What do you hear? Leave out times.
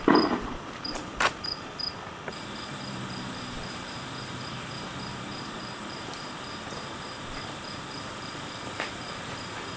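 Crickets chirping.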